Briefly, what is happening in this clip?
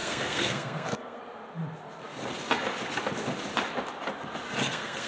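Hand-cranked cardboard automata running: cardboard cams, shafts and followers scraping and rattling, with many scattered clicks.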